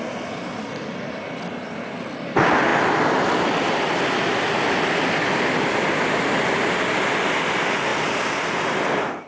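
Hot air balloon's propane burner firing: a loud, even rushing noise that starts suddenly about two and a half seconds in, runs steadily for nearly seven seconds, and cuts off just before the end, over a quieter steady hiss.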